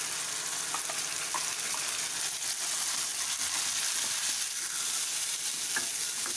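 Freshly poured tomato, ginger and garlic paste sizzling in hot oil with fried onions in a kadhai, a steady hiss, while a wooden spatula stirs it with a few light taps and scrapes.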